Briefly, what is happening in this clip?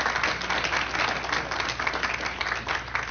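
Audience applauding.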